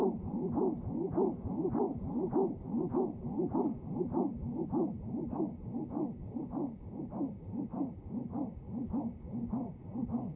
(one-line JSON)
{"title": "wind wave UNO city, Vienna", "date": "2011-08-07 16:45:00", "description": "elastic wind wave recorded with a contact mic. thanks Milos!", "latitude": "48.23", "longitude": "16.41", "altitude": "174", "timezone": "Europe/Vienna"}